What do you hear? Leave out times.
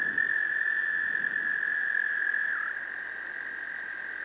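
Breeding chorus of American toads: many males giving long, steady high-pitched trills at slightly different pitches, overlapping so the sound never breaks.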